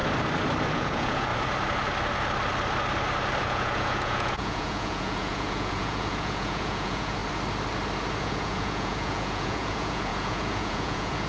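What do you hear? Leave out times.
Heavy vehicle engine idling steadily: a constant low hum under a dense running noise.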